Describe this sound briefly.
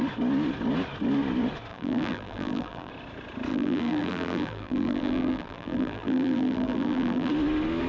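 Dirt bike engine ridden hard off-road, revving up and dropping off again and again as the rider accelerates, shifts and brakes, with scattered knocks throughout.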